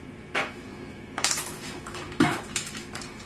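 Upholstery hand tools being handled at the chair: a few light metallic clicks and knocks, with a short cluster about a second in.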